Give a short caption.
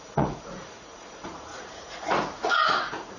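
A few sharp knocks.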